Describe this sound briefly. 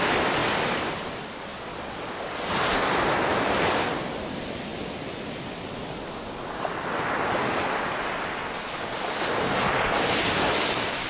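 Ocean surf breaking and washing up the shore in three swells.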